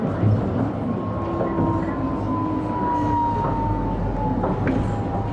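Running noise inside the passenger cabin of a Toyohashi Railway T1000 'Hottram' low-floor tram: a steady rumble with a motor whine that slides slowly down in pitch, and a few light clicks and knocks.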